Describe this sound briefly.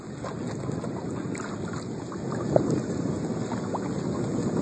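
Water swishing and lapping around a paddled canoe, growing louder.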